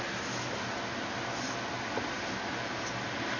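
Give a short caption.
Stone pestle mashing chili sambal in a stone mortar (Indonesian cobek and ulekan).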